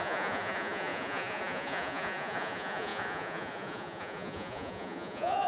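Table tennis balls clicking off tables and bats in a large, echoing sports hall, with background voices. Near the end a loud, steady pitched sound starts and holds for over a second.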